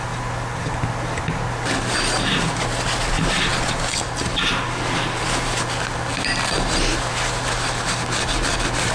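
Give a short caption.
Paper shop towel wiped and rubbed over a solid-state relay and its aluminium heatsink.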